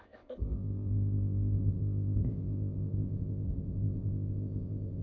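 Airliner cabin noise in flight: a loud, steady low rumble of engines and airflow, with a faint steady whine above it, starting abruptly about half a second in.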